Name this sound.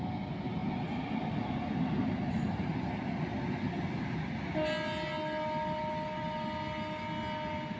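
freight train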